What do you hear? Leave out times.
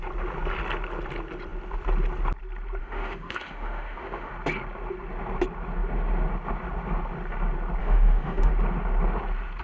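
Wind buffeting a camera mounted on the nose of a stand-up paddleboard, mixed with whitewater rushing and splashing around the board as it rides a breaking wave.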